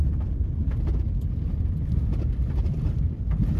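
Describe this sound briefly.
Steady low rumble inside a car cabin as it drives over a rough dirt track, with strong wind buffeting the car and occasional knocks from the bumps.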